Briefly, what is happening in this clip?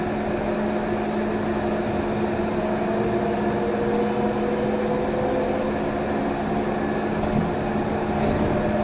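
Inside a moving trolleybus: a steady electrical hum with two held tones, while the electric traction motor whines, rising and falling in pitch as the trolleybus speeds up and slows.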